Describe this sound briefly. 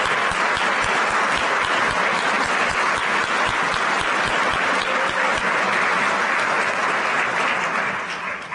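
A large audience applauding.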